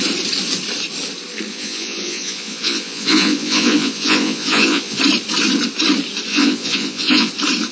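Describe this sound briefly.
A cat chewing a small raw fish.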